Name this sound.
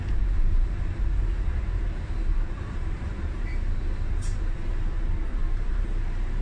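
bus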